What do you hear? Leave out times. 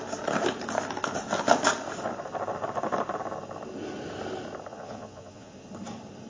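Small cardboard box being handled and turned over in the hand.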